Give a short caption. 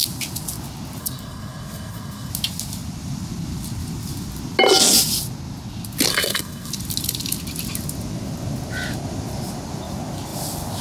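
Ground coconut paste being scraped by hand off a clay plate into a pan of curry liquid, with wet dripping and splashing sounds.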